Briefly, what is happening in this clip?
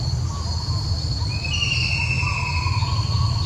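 Forest ambience: a steady high insect drone.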